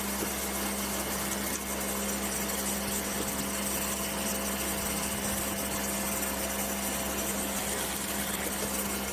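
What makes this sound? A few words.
sewing machine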